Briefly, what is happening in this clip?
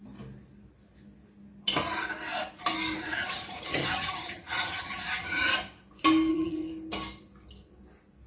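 A metal spoon scraping and clinking against a steel pressure cooker and pan as fried masala is scraped in and stirred into boiled black chickpeas.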